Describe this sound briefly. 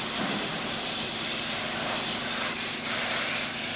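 Densin high-pressure washer jet blasting water onto metal grating: a steady, loud hiss with a constant low hum beneath it.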